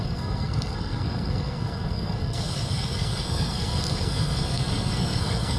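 Steady wind rumble and road noise picked up by a bicycle-mounted camera while riding. The sound shifts abruptly twice, once partway through and once near the end.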